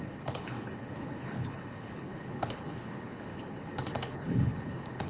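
Computer mouse buttons clicking: a single click, then quick double-clicks in small groups, as folders are opened one after another.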